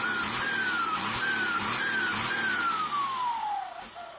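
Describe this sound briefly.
Ford tractor engine with a new AR50 turbocharger, first running steadily with a thin turbo whistle.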